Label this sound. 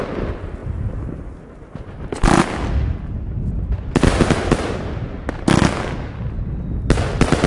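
fireworks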